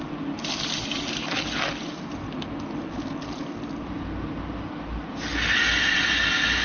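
Water being flushed through a 1934 Ford's removed radiator with a garden hose: a short splash as water pours out of it about half a second in, then about five seconds in the hose water starts running into the radiator with a steady rushing hiss.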